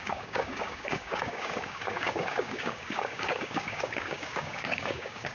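Mule and horse hooves walking through a shallow, rocky creek: irregular clops on stone and splashes in water, several steps a second.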